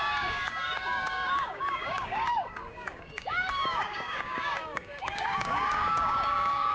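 Several high-pitched voices of softball players yelling and chanting cheers. Long drawn-out calls come at the start and again a little past the middle, with shorter shouts between them.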